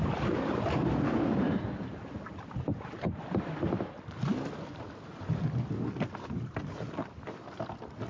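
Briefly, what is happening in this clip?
Sea kayak being paddled through choppy water, with water splashing and wind buffeting the microphone.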